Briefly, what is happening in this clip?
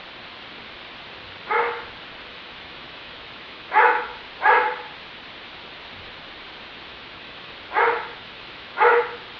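A dog barking.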